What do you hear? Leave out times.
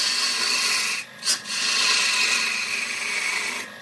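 A tool scraping against wood spinning on a lathe.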